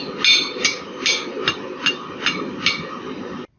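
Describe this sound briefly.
Hand hammer striking red-hot iron held in tongs on an anvil.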